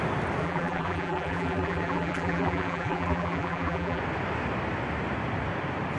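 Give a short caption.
Steady hum of road traffic.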